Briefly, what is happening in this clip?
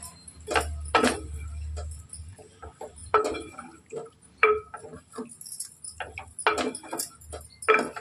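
Kitchen utensils clinking and knocking irregularly against cookware.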